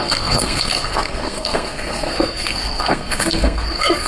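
Close-miked chewing: a person biting and chewing a mouthful of food, with irregular soft wet clicks and crunches.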